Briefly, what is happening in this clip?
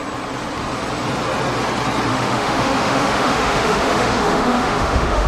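Steady rushing air noise with a faint low hum under it, growing gradually louder.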